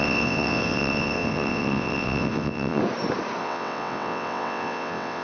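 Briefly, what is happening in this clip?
JR Central 700 series Shinkansen trainset rolling slowly past as it pulls into the station: the running gear rumbles with a steady low hum.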